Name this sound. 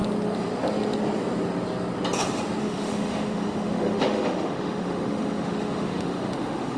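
crane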